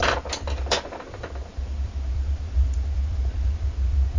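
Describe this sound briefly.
A low steady hum throughout.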